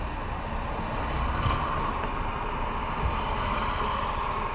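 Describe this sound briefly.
Motorcycle riding at steady speed.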